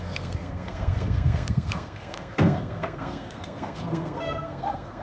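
Two brown bears wrestling in play: low scuffling sounds, a sharp thump about two seconds in, and a brief high squeak near the end.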